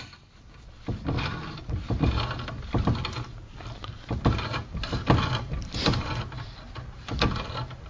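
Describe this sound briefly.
Wrench turning a steel nut off a carriage bolt with damaged threads in a chair's swivel tilt mechanism.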